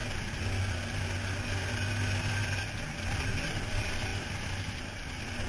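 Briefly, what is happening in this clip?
An ATV being ridden along a rough dirt trail, heard from on board: a steady low engine drone under a rush of wind and road noise.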